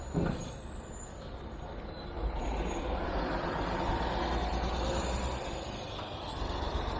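City street traffic with heavy vehicles among it, heard over low wind rumble on the microphone of a moving e-scooter. The noise swells about two seconds in.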